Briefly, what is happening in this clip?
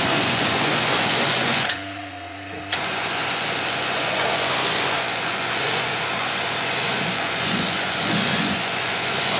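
Kranzle K7 pressure washer lance spraying water onto a car's bodywork.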